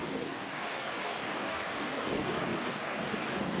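Ocean surf breaking on a sandy beach, a steady rush of waves with wind buffeting the microphone.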